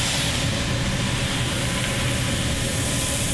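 Thin crepe batter sizzling in a smoking-hot oiled pan as it is ladled in and swirled: a steady hiss over a steady low hum.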